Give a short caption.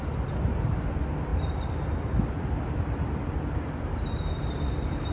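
Steady city traffic rumble rising from the streets below a high-rise balcony.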